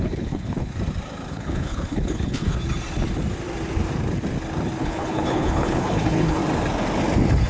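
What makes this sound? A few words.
train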